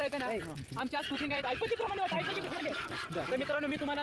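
Several men talking over one another in continuous, overlapping chatter.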